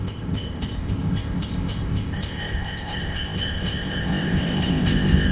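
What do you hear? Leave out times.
EMD BL2 diesel locomotive approaching under power, its 16-cylinder 567 engine a steady low rumble that grows louder as it nears.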